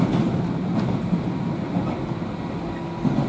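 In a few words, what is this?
electric train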